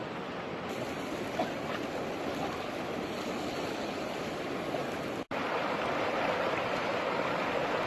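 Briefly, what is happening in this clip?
Steady rushing of a stream.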